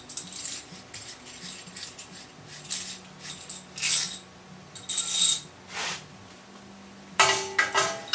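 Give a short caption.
Metal clinks and scrapes of a bicycle bottom bracket chamfer tool being fitted through a steel bottom bracket shell: the threaded rod, coil springs and nuts knock and rub as it goes together.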